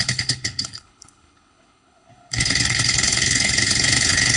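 Small alcohol-fired Stirling engine running with a fast, even mechanical clatter, with its generator driven off the flywheel. The sound fades away about a second in, drops out for about a second and a half, then comes back suddenly at a steady pace.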